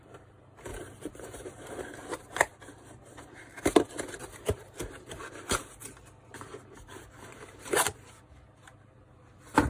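A cardboard parts box being opened and handled on a workbench, a ratcheting wrench set down beside it: rustling and scraping of cardboard broken by a handful of sharp knocks, the loudest about three and a half and seven and a half seconds in.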